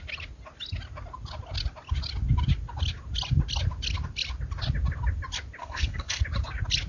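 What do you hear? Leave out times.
Chukar partridge calling its chuck-chuck rally call.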